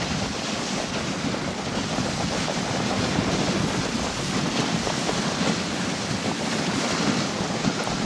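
Steady rushing wind noise on the microphone, even and unbroken.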